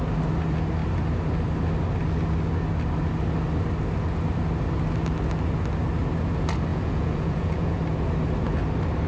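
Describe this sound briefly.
Airbus A319 cabin noise in cruise flight: a steady jet engine and airflow drone.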